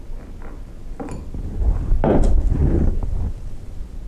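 A beer can and glass being handled on a table: a few small clicks, then a sharp knock about two seconds in as the can is set down, with soft handling noise around it.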